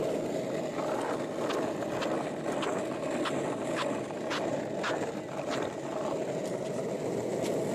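Longboard's wheels rolling over asphalt: a steady, loud rolling noise, with a run of sharp clicks about two a second from about a half to five and a half seconds in.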